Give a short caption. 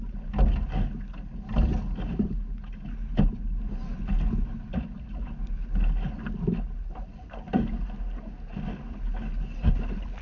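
Wind buffeting the microphone of a camera mounted on a sailing dinghy's bow, with choppy waves slapping the fibreglass hull and spray striking again and again.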